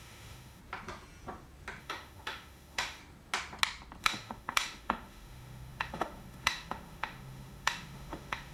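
Sharp clicks and knocks of metal on wood as nails are worked loose from the slats of a wooden shipping crate. They come in a quick, irregular series, thickest around the middle.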